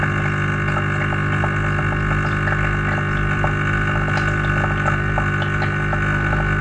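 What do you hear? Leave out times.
Wingkin Retro 210 espresso machine's pump running steadily while brewing a shot, an even hum with the espresso flowing into the glass.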